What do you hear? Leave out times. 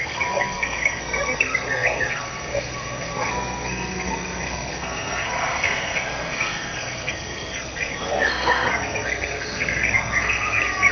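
Tropical morning ambience: many birds chirping and calling over a steady, high insect trill.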